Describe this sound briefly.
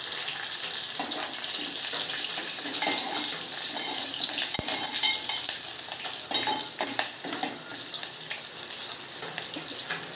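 Hot oil sizzling in a small steel pot as garlic, curry leaves and green chillies fry in a mustard-seed tempering, with a steel spoon stirring and now and then knocking against the pot.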